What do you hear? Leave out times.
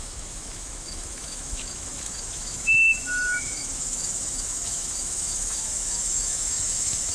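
Nature soundscape of insects.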